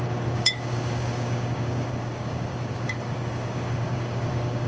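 Steady low machine hum with a hiss over it, broken by a light clink of laboratory glassware a little under a second in and a fainter one about three seconds in.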